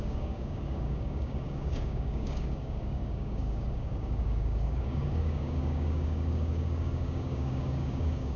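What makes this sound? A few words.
bus engine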